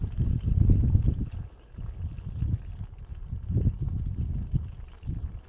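Oil being ladled out of a wok and poured into a stainless steel pot: uneven trickling pours and scoops, loudest about a second in.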